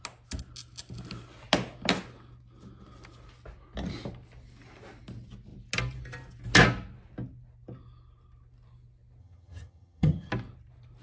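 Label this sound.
glass cutter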